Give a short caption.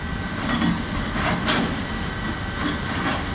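Hydraulic breaker on a JCB tracked excavator hammering rock.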